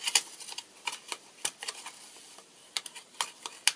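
Handled paper: irregular short, crisp clicks and rustles as fingers open and fold the flap of a small paper pocket in a handmade journal.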